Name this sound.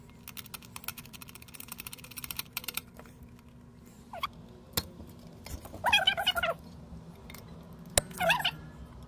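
desoldering pump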